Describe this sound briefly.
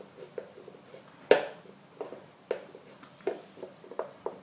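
A Pembroke Welsh Corgi puppy gnawing on a hard hoof chew lying on a wooden floor: irregular sharp knocks and clicks of teeth and hoof.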